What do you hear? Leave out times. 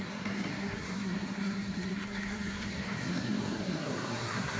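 Model diesel trains on a layout: a steady engine-like hum.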